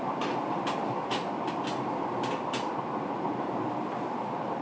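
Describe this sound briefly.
Fukuoka City Subway 1000N series train heard from inside the passenger car while it runs.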